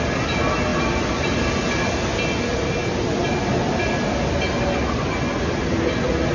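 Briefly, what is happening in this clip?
Steady rushing of water with faint distant voices mixed in, the constant din of an indoor water park.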